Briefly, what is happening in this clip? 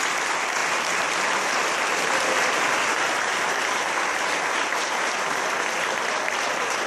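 Audience applauding steadily in a lecture room after a talk, a dense, even clapping without a break.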